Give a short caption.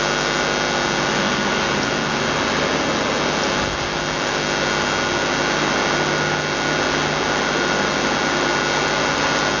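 Soundtrack of a horror film montage played over the hall's speakers.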